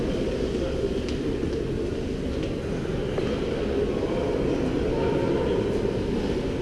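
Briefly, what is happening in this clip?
Steady low rumble of room noise in a large museum hall, with a few faint clicks.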